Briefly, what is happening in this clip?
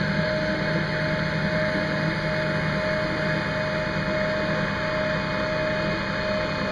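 Home-built X2 mini mill CNC conversion running a cutting cycle: the spindle turns an end mill through a plastic enclosure lid. The running is steady, with one constant tone over a hiss, and it keeps on without a break.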